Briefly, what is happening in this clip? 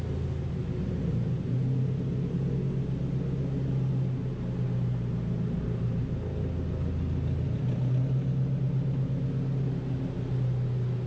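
Straight-piped 2004 Subaru WRX STI's turbocharged 2.5-litre flat-four idling steadily.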